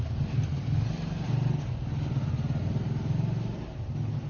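Motorcycle engine running with a low, pulsing beat.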